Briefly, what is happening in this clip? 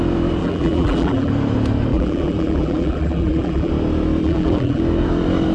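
Honda CRF250F dirt bike's single-cylinder four-stroke engine running while ridden, its pitch rising and falling with the throttle.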